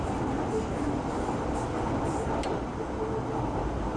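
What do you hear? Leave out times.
MTR Metro-Cammell M-Train EMU running between stations, heard aboard its motor car: a steady rumble of wheels on track and traction equipment with a faint wavering whine.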